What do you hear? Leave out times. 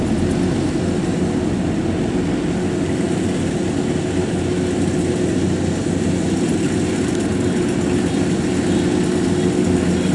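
Kubota DC-93 rice combine harvester's diesel engine running steadily under load as the machine cuts and threshes rice, with the hum of its threshing drum and fan.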